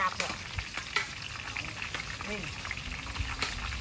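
Food frying in hot oil: a steady sizzle with scattered crackles.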